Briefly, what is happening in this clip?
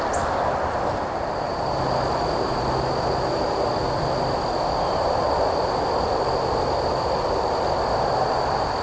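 Woodland ambience over a steady background hiss.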